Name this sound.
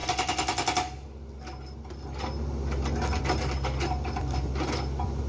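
hydraulic breaker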